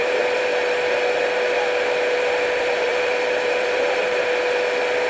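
Steady hiss with a constant mid-pitched hum and no other events: the recording noise of a small action camera standing still.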